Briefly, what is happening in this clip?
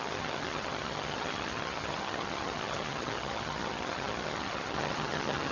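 Steady rain shower falling on tree leaves and a gravel campsite.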